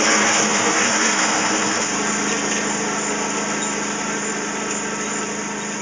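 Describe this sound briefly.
Craftsman YT4000 lawn tractor engine running as the tractor pulls a loaded garden cart away.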